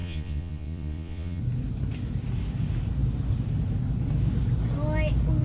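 Cab of a high-speed elevator descending: a steady low rumble that builds gradually louder as the car picks up the drop.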